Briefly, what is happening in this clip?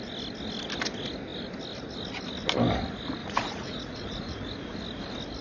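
An insect chirping steadily in an even, repeating pulse.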